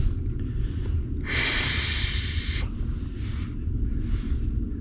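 Low, steady rumble of wind buffeting the microphone, with a person's breath: a breathy exhale lasting about a second starting near one and a half seconds in, and shorter breaths at the start and end.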